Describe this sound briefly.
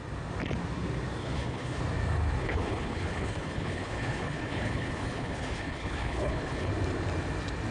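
Steady background rumble and hiss of an open hall.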